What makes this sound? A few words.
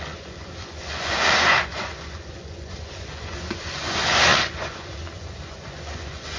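soap suds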